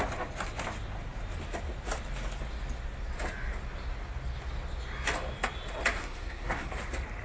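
Plastic and sheet-metal parts of a window air conditioner being handled and fitted back into the chassis: scattered light clicks and knocks.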